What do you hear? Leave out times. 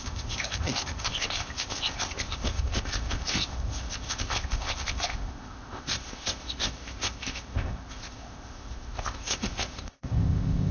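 Slime being squeezed, poked and stretched by hand, giving a steady run of small sticky clicks and crackling pops.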